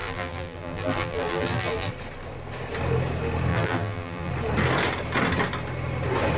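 JCB backhoe loader's diesel engine running steadily as it demolishes a brick building, with several knocks and crashes of falling bricks and masonry.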